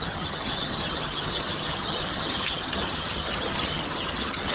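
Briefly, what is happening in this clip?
Steady rushing outdoor noise.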